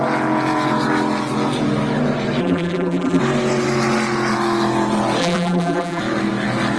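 Offshore racing powerboat engines running at high speed as boats go past, a steady multi-engine drone with the pitch sliding down as each boat passes, twice.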